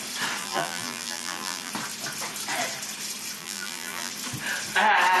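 Kitchen faucet running steadily into a stainless steel sink. Near the end, a loud voice cuts in over the water.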